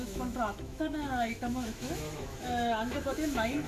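A woman talking, with a steady hiss behind her voice.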